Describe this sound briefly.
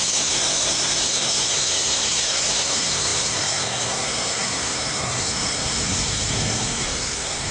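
Insects droning in a summer garden.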